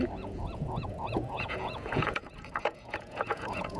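Many short animal calls repeating rapidly, several a second, with sharp clicks and knocks among them.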